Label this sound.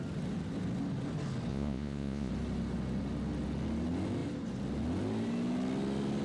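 car engine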